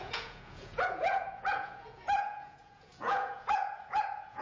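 A dog barking repeatedly, about nine short sharp barks in quick, uneven succession.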